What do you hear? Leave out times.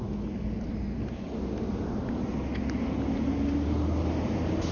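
Side-loading garbage truck working at the curb.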